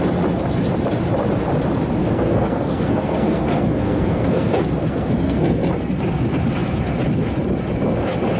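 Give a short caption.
Open-air sightseeing rail cart of the Takachiho Amaterasu Railway running along the track, a steady noise of wheels on the rails.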